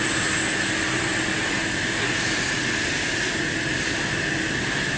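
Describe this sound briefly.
Industrial vacuum cleaner running steadily, drawing air through a long hose on a high-reach pole, with a constant whine over its rushing noise.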